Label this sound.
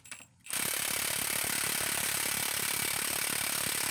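impact wrench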